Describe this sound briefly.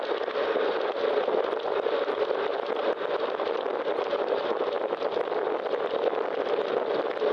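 Steady rush of wind and road noise on a bicycle-mounted camera while riding, with no breaks or sudden sounds.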